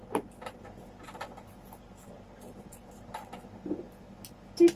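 Pen and paper raffle slips being handled over a plastic box: scattered light clicks and taps, with a louder click just before the end.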